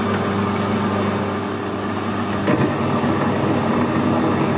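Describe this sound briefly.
Metal lathe running, its motor and gearing giving a steady hum.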